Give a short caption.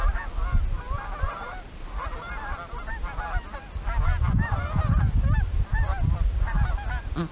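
A flock of Canada geese honking, many overlapping calls at once without a break, with a low rumble surging up now and then.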